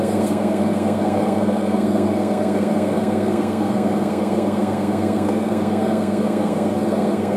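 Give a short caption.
Homemade EDM machine running with its flushing pump on: a steady electrical hum with a faint hiss over it, unchanging throughout.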